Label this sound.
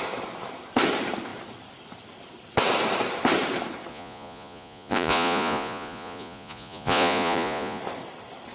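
fireworks cake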